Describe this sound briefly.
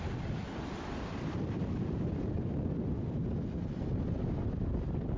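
Wind buffeting the microphone over small waves washing onto a sandy beach, a steady noise heavy in the low end.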